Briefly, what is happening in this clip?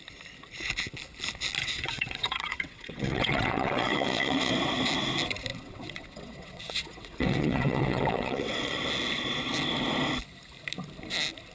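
Underwater sound of a diver breathing through a regulator.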